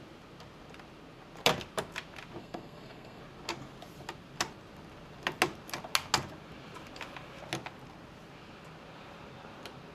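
Scattered sharp clicks and clacks of a Dell Inspiron 1525 laptop's screen assembly being fitted back onto its base, metal hinges and plastic casing knocking as they are lined up and seated, with a quick run of several clicks around the middle.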